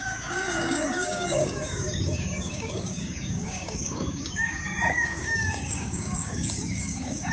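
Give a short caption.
Roosters crowing, faint.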